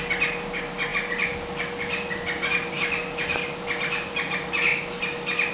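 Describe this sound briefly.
Cockatiels chirping during mating: long runs of short, rapidly repeated chirps with only brief pauses.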